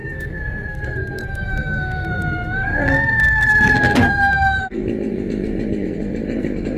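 Fire-truck siren winding down, its pitch falling slowly with a brief rise partway, over the rumble of the truck's engine, with a loud clatter near the middle. It cuts off abruptly, and a small engine runs steadily in its place.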